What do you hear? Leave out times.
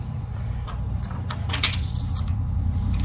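Cardboard and plastic packaging of a makeup palette being handled and opened by hand.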